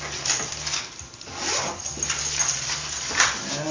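Camera gear being handled and packed into the padded dividers of a hard case: rustling with a few light knocks and clicks.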